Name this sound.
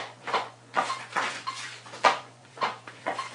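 hockey stick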